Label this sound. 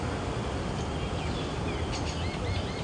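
crow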